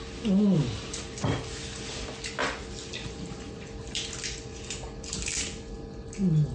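A metal spoon clinking and scraping on a ceramic plate of jollof rice, with one sharp clink the loudest, and two short falling hums of enjoyment from a diner, about half a second in and near the end.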